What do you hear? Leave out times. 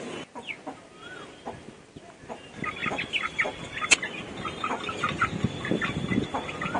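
Young parrot-beak Aseel chickens pecking at feed on a concrete floor.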